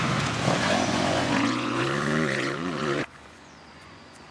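Loud engine of an off-road vehicle driving past on a dusty dirt track, its pitch rising and falling as it revs. It cuts off suddenly about three seconds in, leaving quiet outdoor background.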